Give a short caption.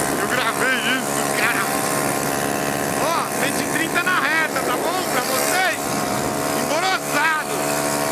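Yamaha Factor 150's single-cylinder engine running at steady high revs near top speed, its pitch holding even, with wind rushing past.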